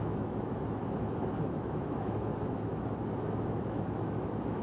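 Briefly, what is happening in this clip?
Steady cabin noise of a CRJ700 airliner in cruise.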